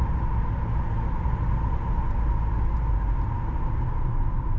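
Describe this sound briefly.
A car driving, heard from the moving vehicle: a steady, heavy low rumble of engine and road noise.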